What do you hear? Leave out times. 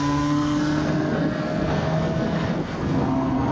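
Cagiva Mito 125's two-stroke single-cylinder engine under way, its pitch climbing again and again as it accelerates and falling back between pulls, over steady wind rush on the microphone.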